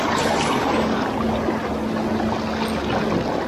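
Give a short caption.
Shallow seawater lapping and sloshing around a wading person's legs over rocks, in uneven soft swells.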